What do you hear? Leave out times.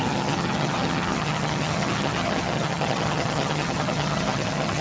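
Supercharged 500-cubic-inch nitromethane-burning Top Fuel Hemi engine running in a pit warm-up, very loud.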